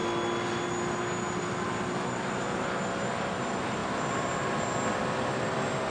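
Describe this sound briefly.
Porsche 911 GT3 Cup's flat-six racing engine heard from the cockpit at full throttle, rising in pitch through several quick upshifts.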